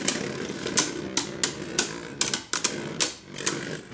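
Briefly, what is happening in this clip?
Two Beyblade Burst spinning tops, Wyvern and Ragnarok, whirring in a plastic Beyblade stadium.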